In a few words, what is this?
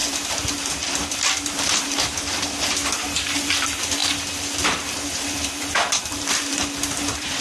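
fish on deck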